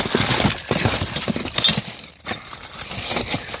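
Clear plastic zip-lock bags crinkling and rustling as they are handled and pushed aside, with a few small clicks and knocks of items shifting, the loudest about two seconds in.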